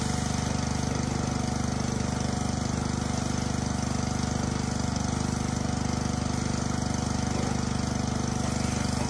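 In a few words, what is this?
pressure washer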